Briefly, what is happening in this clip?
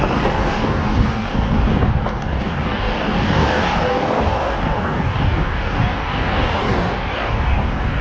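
Wind buffeting the microphone of a camera on a moving bicycle, a steady low rumble.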